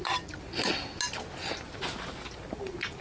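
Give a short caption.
Eating utensils clinking and scraping against a metal bowl: many sharp clicks with short ringing, in irregular clusters.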